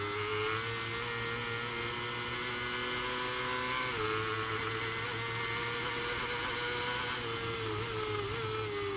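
Supersport racing motorcycle engine held at high revs under full throttle, recorded onboard at around 100 mph. Its pitch drops sharply once about four seconds in, an upshift, and then holds high again.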